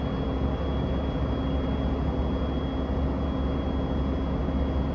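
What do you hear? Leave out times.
Inside a 1999 Mercedes-Benz O405NH city bus on the move.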